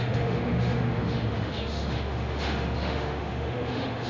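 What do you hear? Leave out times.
Small birds chirping, many short quick calls, over a steady low hum.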